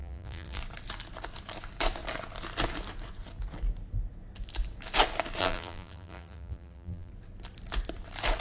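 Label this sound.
card pack wrapper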